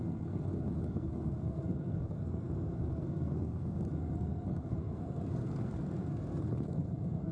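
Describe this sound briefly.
Cabin noise of a Boeing 777-300ER's GE90-115B engines at takeoff thrust, heard inside the cabin behind the wing: a loud, steady, deep rumble with faint steady tones above it. It runs through the takeoff roll, liftoff and initial climb.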